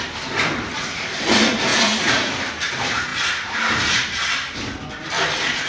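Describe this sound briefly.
Steel trowel scraping and rubbing over a freshly poured wet concrete countertop slab in repeated irregular strokes as the surface is smoothed.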